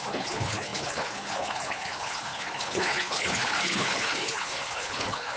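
Water running and splashing in a bathtub as a dog is washed, with a few soft knocks.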